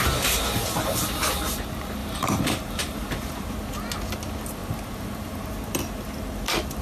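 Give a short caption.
Scattered light clicks and taps of small tools and parts being handled on a phone-repair workbench.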